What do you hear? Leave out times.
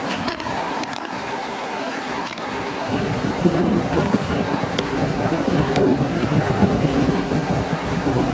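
Wind buffeting the microphone over shallow river water running among rocks.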